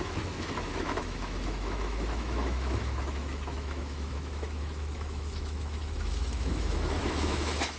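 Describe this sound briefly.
Heavy diesel earthmoving machinery running steadily, with frequent metallic clanks and knocks and the scrape and clatter of stone.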